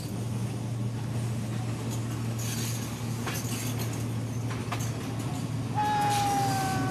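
Diesel locomotive running with a steady engine drone, heard from its open front platform, with a few clacks from the wheels on the track. About five and a half seconds in its horn sounds, one long tone that slowly falls in pitch, as the train heads into a tunnel.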